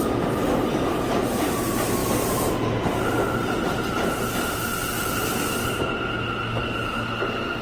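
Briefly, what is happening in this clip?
R179 New York City subway train pulling into the station.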